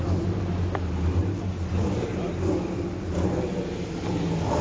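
Mini bike's small engine running steadily at idle.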